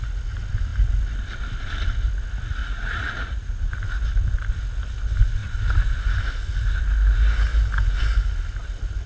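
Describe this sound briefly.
A snowboard sliding down a snowy slope, heard through a GoPro Hero3 Black's microphone: a steady low rumble of wind buffeting the microphone.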